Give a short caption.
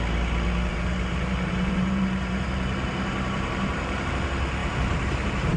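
Transbus Trident double-decker bus engine idling, heard from inside the lower saloon.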